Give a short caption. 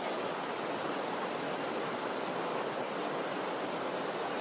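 Fast mountain river rushing over rocks in white-water rapids, a steady noise of churning water.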